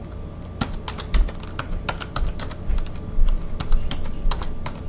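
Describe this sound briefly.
Typing on a wireless computer keyboard.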